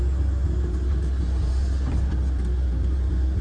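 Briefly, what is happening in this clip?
Kobelco amphibious excavator's diesel engine running steadily under working load, a deep even rumble heard from the operator's cab, with a few faint knocks here and there.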